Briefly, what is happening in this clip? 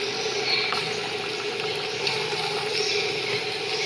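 Steady drone of forest insects.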